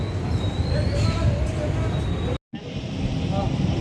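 Outdoor street noise of traffic and motorbikes with people talking, plus a thin, high, steady squeal for the first second and a half. The sound cuts out completely for a moment a little past halfway, then the traffic noise resumes.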